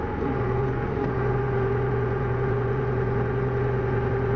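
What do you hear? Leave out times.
Engine idling steadily, most likely the tractor hitched to the brush cutter, with a few brief clicks and clatters.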